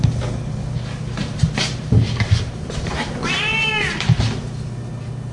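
A Siamese-Himalayan cross cat gives one drawn-out meow about three seconds in, rising and then falling in pitch. A few light knocks come before it.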